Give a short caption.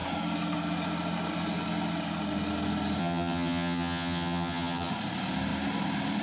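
Tractor diesel engine running steadily while working a flooded paddy field.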